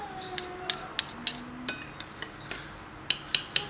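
Metal spoons clinking against a glass bowl as thick, sieved rice porridge is stirred and scooped: a series of light, irregular clinks, coming closer together near the end.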